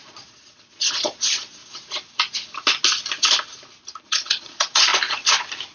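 Paper and packaging rustling and crinkling in irregular bursts as they are handled.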